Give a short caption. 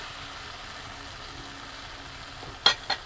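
Curry masala and potatoes sizzling in a metal wok while a steel spatula stirs and scrapes through them.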